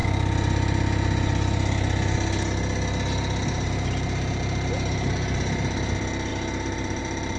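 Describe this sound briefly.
2007 New Holland C175 compact track loader's diesel engine running steadily.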